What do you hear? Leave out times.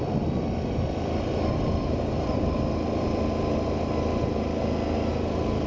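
ATV engine running at a steady trail-riding speed. It is a continuous drone with faint, steady whining tones above it.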